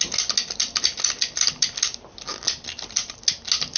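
Ratcheting battery cable cutter clicking rapidly, about six clicks a second with a short pause near the middle, as its handles are pumped to cut through 1/0 copper battery cable.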